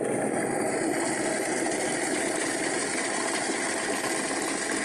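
Freshly boiled water poured from an electric kettle into a glass mug, a steady splashing stream.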